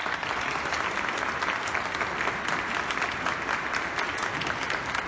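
Audience applauding: dense clapping that begins right away and cuts off abruptly near the end.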